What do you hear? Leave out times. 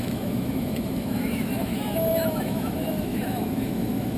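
Steady low engine drone, the ongoing machinery noise of an airport apron with a parked jet. Faint voices sit underneath.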